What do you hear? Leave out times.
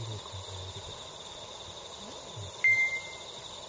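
A steady, high-pitched chorus of crickets and other insects trilling.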